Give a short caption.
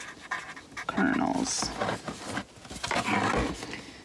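Pen scratching on paper on a clipboard as words are written out.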